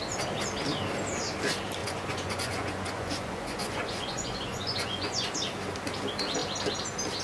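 Red felt-tip pen writing on paper: faint scratching strokes with many short, high squeaks of the tip on the page.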